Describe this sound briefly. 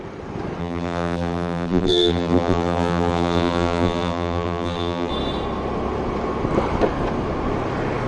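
Motor scooter being ridden along a road, its engine and the road noise running steadily, with short horn beeps.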